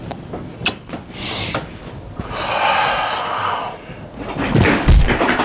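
A few light clicks, then a rustling noise in the middle, then a heavy thud with knocks about four and a half seconds in, like something being bumped or a door.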